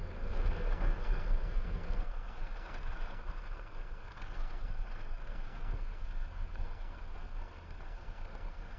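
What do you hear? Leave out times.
Touring motorcycle engine running as the bike rides along a gravel road, heard from on board, its low hum stepping up and down in pitch several times with changes of speed and gear. Wind and road noise underneath.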